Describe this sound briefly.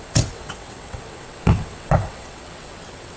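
Kindling being split on a wooden chopping block.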